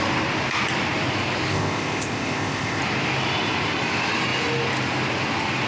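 Steady room background noise with a low hum, and one sharp click about half a second in.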